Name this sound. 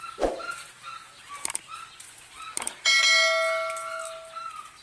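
bird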